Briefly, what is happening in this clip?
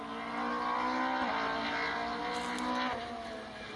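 Rally car engine revving hard.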